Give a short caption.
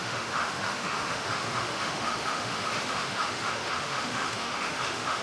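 Model railway trains running on the layout: a steady whir of small locomotive motors with the wheels rattling and ticking along the track.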